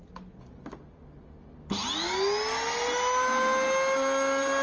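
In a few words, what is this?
router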